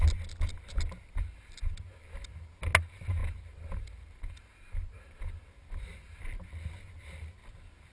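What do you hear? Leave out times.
Wind rumbling on a wearable camera's microphone, with irregular knocks and footsteps as the wearer walks.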